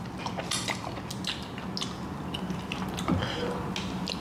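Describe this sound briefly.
Close-up eating sounds of a man working on saucy braised oxtail with gloved fingers: scattered small wet clicks and smacks.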